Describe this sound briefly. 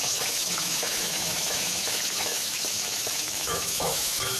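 Chopped shallots dropped into hot oil in an aluminium wok.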